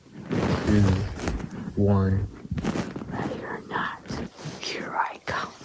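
A person's voice speaking quietly and whispering. A faint high hiss comes in during the last second and a half.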